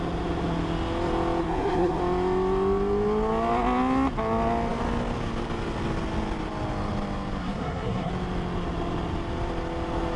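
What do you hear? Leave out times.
Honda CBR650R's inline-four engine breathing through a MIVV MK3 full-system exhaust, running steadily under way. Its pitch drifts up and down.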